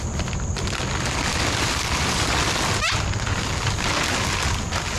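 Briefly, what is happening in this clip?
Dead tree limbs being dragged and dropped.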